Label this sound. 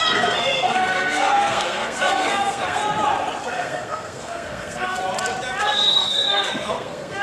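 buzzer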